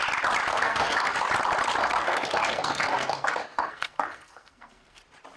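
A small group of councillors applauding around a meeting table: dense, loud clapping that dies away about four seconds in.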